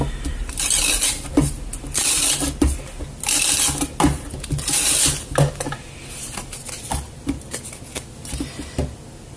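Paper being handled and pressed down by hand: four short rasping strokes, then lighter rustles and a few taps that die away near the end.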